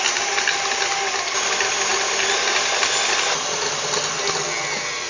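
KitchenAid tilt-head stand mixer running steadily, its wire whisk beating eggs and golden monk fruit sweetener in a steel bowl until the mixture turns pale and thick.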